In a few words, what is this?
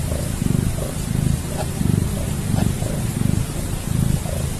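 cat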